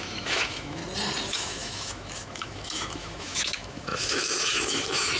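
Eating noises from two people sucking and biting the flesh off cooked eels: a few short sharp smacks and crunches, then a long loud slurp about four seconds in.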